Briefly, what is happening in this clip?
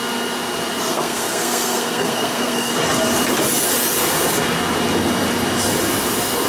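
Fukui Railway 770-series articulated tram running slowly through a curving junction, heard from inside the cab: a steady running hum with a faint high tone, several bursts of high hiss, and a few sharp clicks as the wheels cross the points.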